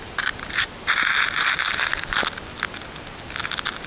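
Handling noise: fingers rubbing and scraping on the recording device and its microphone as it is picked up and moved, a run of short crackly rustles, densest in the middle.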